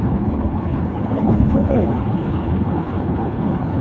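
Steady road and engine noise heard inside a moving car, with a person's voice briefly about one and a half seconds in.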